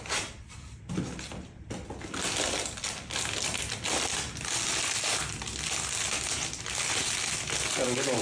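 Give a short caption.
Packing being handled in a wooden shipping crate.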